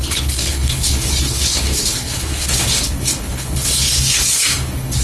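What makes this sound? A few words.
putty knife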